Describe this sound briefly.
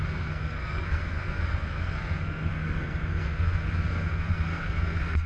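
Sport motorcycle on the move, heard from the rider's camera: wind rush over a steady engine drone.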